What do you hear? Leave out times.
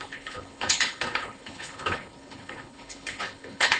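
Irregular light clicks and taps of small mounting fittings being handled and pushed into place on a chandelier's glass wing, as a spacer is popped in.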